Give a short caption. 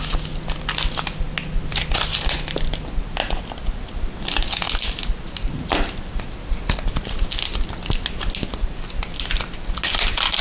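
Thin plastic bags crinkling, crackling and tearing as fingers squeeze them and peel them away from pink slime and foam beads.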